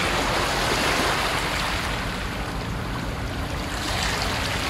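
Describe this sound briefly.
Ujjayi breathing.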